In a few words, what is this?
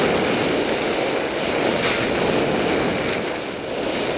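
wind noise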